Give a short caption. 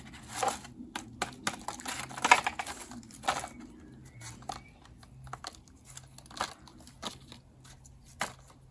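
A hammer repeatedly striking a water-soaked plaster of paris investment mould, cracking and breaking it apart to free a cast aluminium skull.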